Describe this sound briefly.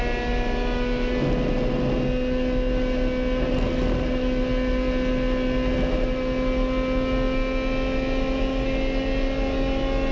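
Honda B18 four-cylinder engine of an EG Civic race car under full throttle, heard from inside the cabin, its pitch climbing steadily as the car gathers speed.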